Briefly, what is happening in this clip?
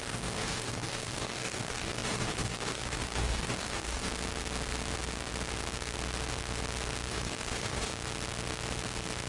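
Steady hiss with a faint hum: the empty sound track of a silent 8mm home movie transferred to DVD, with no recorded sound of its own.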